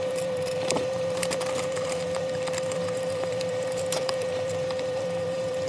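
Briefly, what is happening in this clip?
Metallic clinks and taps of aluminium frame extrusions and socket head cap screws being handled and fitted.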